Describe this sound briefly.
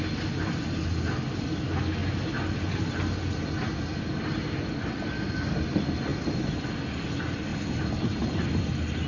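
Baldwin-built S160 2-8-0 steam locomotive moving slowly away on the track: a steady rumble with steam hiss and a few faint clanks.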